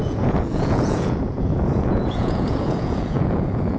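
Wind buffeting the microphone, with the high whine of two electric RC trucks' motors and tyres as they accelerate away across asphalt.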